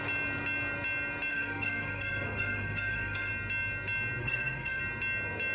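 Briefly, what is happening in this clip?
Double-stack intermodal freight cars rolling past at street level with a steady rumble.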